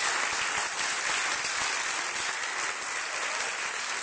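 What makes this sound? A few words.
applause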